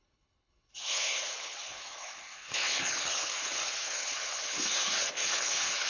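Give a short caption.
Wet, freshly washed water clover (shushni shak) leaves sizzling in a hot wok, the water on them flashing to steam with a loud hiss.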